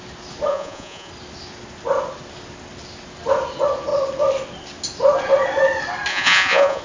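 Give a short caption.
Domestic animals calling.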